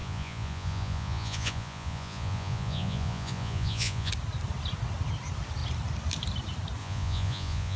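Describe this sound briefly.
Knife blade scraping and clicking against a small piece of tree root as it is whittled, in short irregular strokes, over a steady low rumble.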